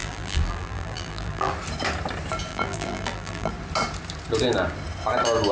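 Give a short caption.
Metal spoon clinking and scraping against a ceramic bowl while someone eats noodles: a string of sharp, ringing clinks.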